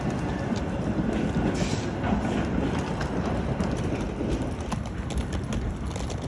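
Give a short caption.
Rolling suitcase wheels rattling over paving stones, a steady clatter of many small clicks over street noise.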